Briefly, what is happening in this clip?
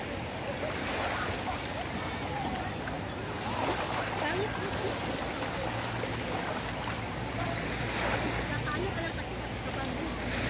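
Small waves washing onto a sandy beach.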